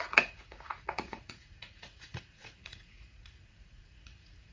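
Skincare jars and plastic sample sachets being handled: a run of light clicks and crinkles, busiest in the first three seconds, then a few faint ticks.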